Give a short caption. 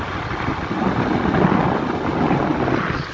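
Motor scooter riding along a road.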